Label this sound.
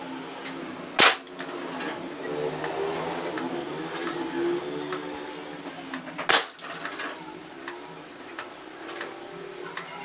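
air pistol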